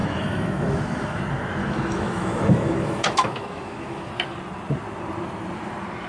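A few sharp metallic clinks of a wrench working the wiring nuts on a diesel engine's starter motor, loudest about two and a half seconds in, over a steady background rumble.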